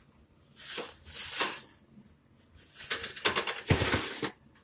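Oven rack and metal baking pan rattling and clattering at an open oven. A scraping rustle comes about a second in, then a dense run of metal rattles with a heavy knock near the end.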